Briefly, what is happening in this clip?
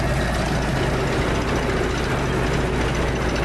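An engine running steadily.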